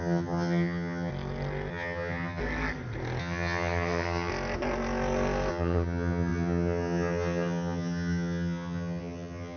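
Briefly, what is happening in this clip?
Classic cars lapping a high-speed banked track, several passing in turn, each engine note rising as it approaches and falling away as it goes by.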